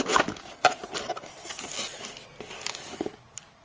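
A white cardboard box being opened by hand: a few sharp knocks and scrapes of the cardboard at the start, then a longer rustle as the lid comes up, and one sharp tap near the end.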